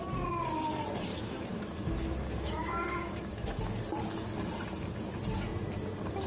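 Tomato-masala water boiling hard in an open pressure cooker pot as soaked rice is dropped in, a steady bubbling sizzle with many small pops. A sharp click sounds about three and a half seconds in, and two short wavering tones come and go near the start and about two and a half seconds in.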